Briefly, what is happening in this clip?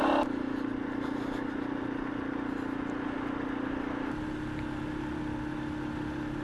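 Motorcycle engine running at a steady cruising pace under wind noise while riding.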